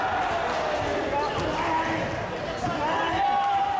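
Several voices shouting and calling out over one another during a karate kumite bout, with thuds of bare feet on the competition mats.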